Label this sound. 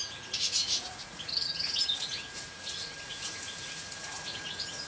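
goldfinch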